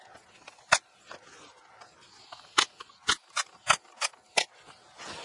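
Brad nailer firing seven brads, driving half-inch Baltic birch strips into a particle-board shelf: one sharp shot about a second in, then six more in quick succession. A brief rush of noise follows near the end.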